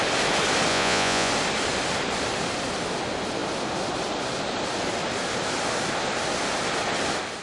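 Ocean surf breaking and washing up a sandy beach: a steady, loud rush of waves that fades out near the end.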